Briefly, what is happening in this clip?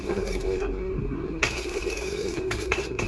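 Construction-site work on steel column formwork: scattered clicks and knocks of metal and wood being handled over a steady machine hum.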